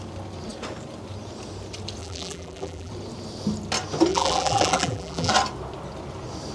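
Mostly near silence, with faint splashing and scraping from about four to five and a half seconds in as sofrito is tipped from a perforated metal skimmer into a large aluminium pot of bean broth.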